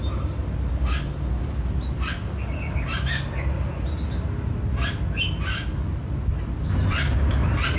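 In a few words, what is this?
bird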